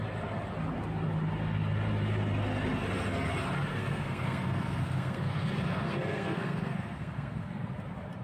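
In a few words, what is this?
vehicle engine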